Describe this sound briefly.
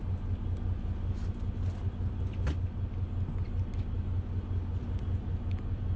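Fishing boat's engine running steadily, a low hum, with a few light clicks.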